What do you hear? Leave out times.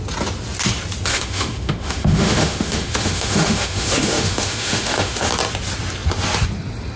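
Packing wrap rustling and crinkling as it is pulled off a countertop ice maker, mixed with irregular clicks and knocks of handling the plastic machine, its lid and ice basket.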